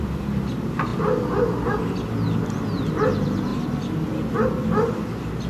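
Stone mano scraping back and forth over a volcanic-stone metate, grinding toasted sesame seeds into paste. Over it, short high animal calls recur every second or so.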